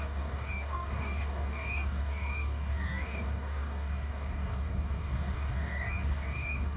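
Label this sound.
bird flock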